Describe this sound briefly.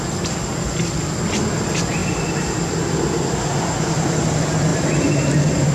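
A steady low engine-like hum.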